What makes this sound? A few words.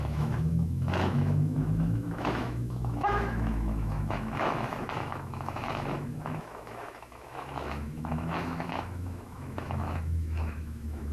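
martial arts form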